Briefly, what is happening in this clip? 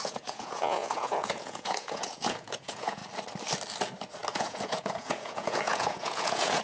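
A small cardboard blind box being opened by hand, its flaps scraping and clicking, and the black plastic bag inside crinkling as it is pulled out and handled, with many short crackles throughout.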